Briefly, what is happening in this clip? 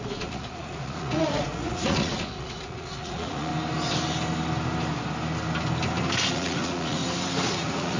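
W130 wheel loader's diesel engine running under load as the bucket pushes through brush.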